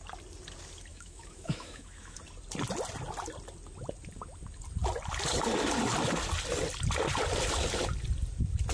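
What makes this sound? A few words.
water splashing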